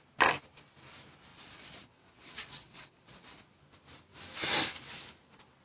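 Two sharp knocks of small objects set down on a wooden board. Faint handling and rustling noises follow, with a soft swish near the end.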